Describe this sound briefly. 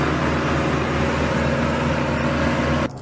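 Engine of an aircraft tow tractor running steadily while it tows a helicopter.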